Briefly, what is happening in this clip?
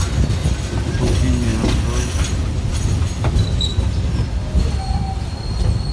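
Passenger train heard from on board: a low rumble of wheels on rail with scattered clicks over the track.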